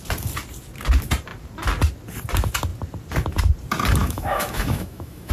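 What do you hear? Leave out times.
Soft, irregular footsteps of a person walking across tatami and rug-covered floors.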